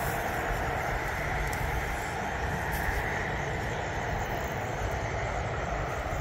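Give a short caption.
Steady outdoor background in an open field.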